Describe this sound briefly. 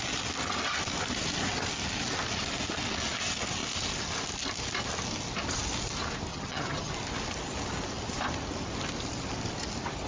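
Steaks sizzling over a charcoal fire in a kettle grill: a steady hiss with scattered sharp crackles and pops from the burning coals.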